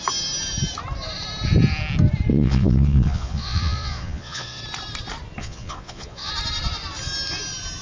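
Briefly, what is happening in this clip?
Several goats or sheep bleating, high-pitched calls overlapping throughout.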